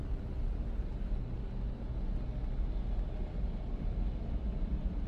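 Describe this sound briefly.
A steady low mechanical hum over a deep rumble, like an engine or machinery running.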